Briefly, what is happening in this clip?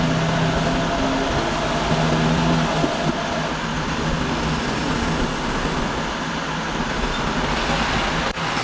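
Truck's diesel engine running with road noise, heard from inside the cab as it drives.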